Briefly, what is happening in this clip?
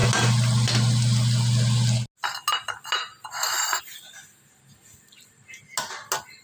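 A wooden spatula stirring and scraping bitter gourd, egg and vegetables in a wok, with sizzling and clicks against the pan over a steady low hum.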